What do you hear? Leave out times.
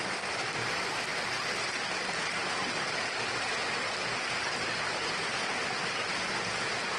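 Stream water pouring over rocks into a pool, splashing steadily with no change in level.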